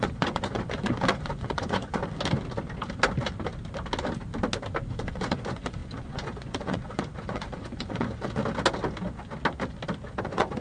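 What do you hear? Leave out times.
Rain falling on a car's roof and windshield, heard from inside the car: a steady patter of many small drop impacts.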